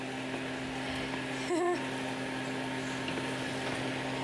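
Steady low hum in a home kitchen, with a brief hummed note from a voice, wavering in pitch, about two seconds in; the hum is the loudest part apart from that note.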